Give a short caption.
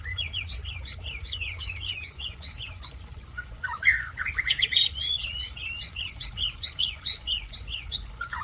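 Tledekan gunung, a small songbird, singing a varied run of high chirps and quick trills.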